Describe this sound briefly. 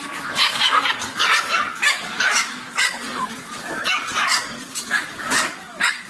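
Several puppies yipping and barking in quick, overlapping high-pitched calls, squabbling as they crowd around their food tray.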